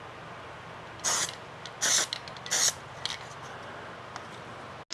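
Aerosol can of spray adhesive hissing in three short bursts, a little under a second apart, as glue is sprayed onto rubber strips.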